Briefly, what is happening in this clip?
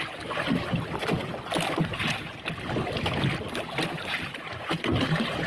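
Water splashing in irregular surges as a large hooked fish thrashes at the side of a small wooden boat, with sharp knocks and thuds mixed in, and wind on the microphone.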